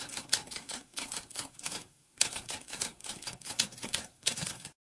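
Typewriter typing: a quick run of key strikes with a short pause near the middle, stopping abruptly about four and a half seconds in.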